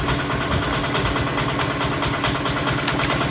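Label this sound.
engine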